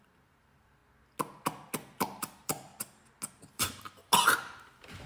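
A man coughing and sputtering in a quick run of short, sharp bursts starting about one and a half seconds in. The loudest, longest cough comes about four seconds in.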